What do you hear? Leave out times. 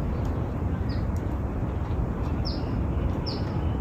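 A bird chirping over and over.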